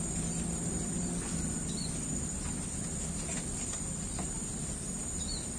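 Crickets trilling steadily in one continuous high band, over a faint low rumble of distant traffic. Two brief high bird chirps come about one and a half seconds in and again near the end.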